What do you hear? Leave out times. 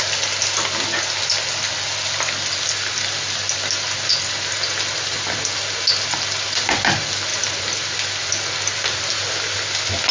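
Sliced onions, dried red chillies and curry leaves frying in oil in a non-stick wok.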